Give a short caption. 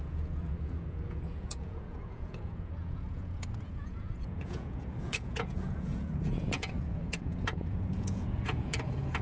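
Steady low engine rumble, with frequent light metallic clicks and taps from hand tools working at a rear drum-brake hub's axle nut.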